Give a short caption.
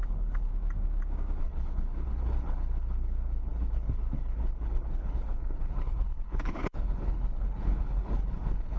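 Steady low engine and road rumble heard inside a MINI's cabin as it rolls at low speed, slowing to walking pace.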